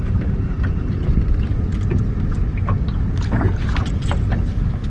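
Steady low rumble aboard a small fishing boat on calm water, with faint scattered clicks over it as the angler fights a hooked fish on a bent rod.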